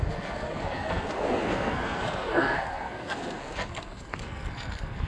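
Small waves lapping at the shoreline, with wind on the microphone and a few light clicks a little after halfway.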